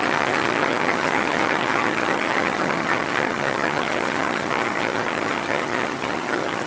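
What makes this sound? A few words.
applause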